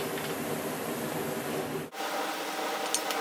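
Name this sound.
hammer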